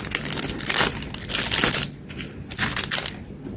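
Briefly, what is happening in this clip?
Irregular crinkling and rustling as rubber-gloved hands handle makeup brushes, their clear plastic sleeves and a brush case, with brush bristles stroked across the glove.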